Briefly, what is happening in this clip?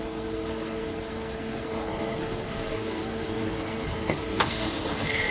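Nakamura TMC20 II CNC lathe running.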